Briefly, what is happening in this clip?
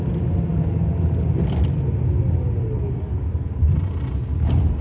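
Bus engine and road noise heard from inside the passenger cabin: a steady low rumble.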